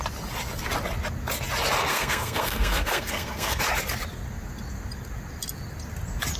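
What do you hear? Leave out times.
Nylon drawstring stuff sack rustling and rubbing as it is worked open and a folding stainless-steel camp stove is slid out of it, with scattered small clicks.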